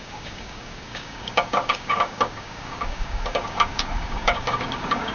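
A hand ratchet clicking in two quick runs of ticks, as it drives the T30 Torx bolts that hold the door retaining strap bracket to the half door. The first run comes about a second in, the second about a second later and a little longer.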